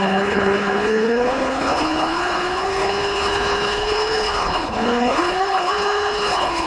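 Radio-controlled car's motor running at high speed. Its note climbs as the car accelerates away and then holds steady, drops sharply about four and a half seconds in as the throttle is eased, and picks up again.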